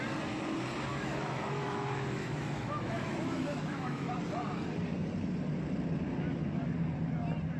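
A pack of 358 dirt-track modified race cars running around the oval together, a continuous engine roar that grows a little louder in the second half, with spectators' voices mixed in.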